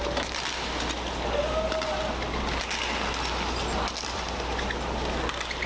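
Badminton rackets hitting the shuttlecock in a fast rally, heard as a series of sharp, irregular hits, with a brief shoe squeak on the court, over steady arena background noise.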